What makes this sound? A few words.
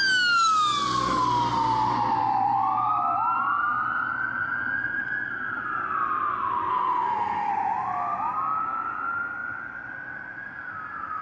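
siren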